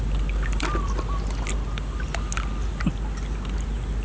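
Shallow muddy water sloshing and dripping with small splashes as hands grope in it for fish.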